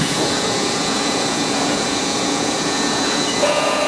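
Live-tooling milling motor of a Haas SL-30TBB CNC lathe running at 2,000 RPM, a steady whir with a high whine. A lower tone joins in near the end.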